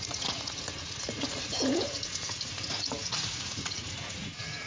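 Pabda fish sizzling and crackling in hot mustard oil, with clicks and scrapes of a spatula as the fried fish are lifted out of the pan.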